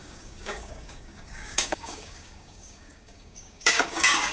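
Metal clinks of a ladle against a large aluminium cooking pot: a few light clinks, then a louder clatter about four seconds in.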